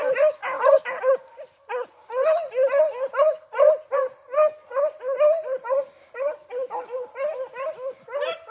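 Beagle hounds baying while running a rabbit's trail: a fast, unbroken string of short yelping barks, about three a second, with a few overlapping near the end.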